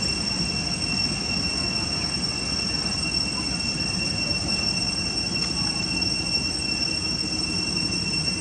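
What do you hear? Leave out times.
Steady insect drone in the background, a shrill high-pitched whine holding one unchanging pitch, over a constant low rumble.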